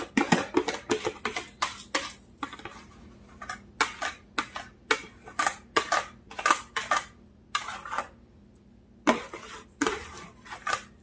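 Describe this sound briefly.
A plastic mixing bowl tipped over a glass baking dish while corn pudding batter is scraped out of it.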